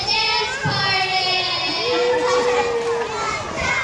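A group of young children's voices at once, some held as long drawn-out notes.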